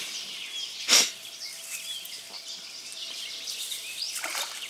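Songbirds chirping, with one brief, loud whoosh about a second in and a softer one a little after four seconds.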